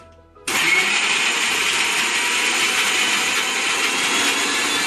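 Electric mixer grinder switched on under a second in and running loud and steady, grinding nuts, sugar and khoya into a paste.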